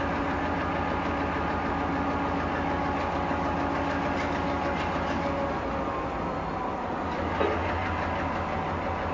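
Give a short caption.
WDM-3D locomotive's 16-cylinder ALCO 251 diesel engine running with a steady, even chugging.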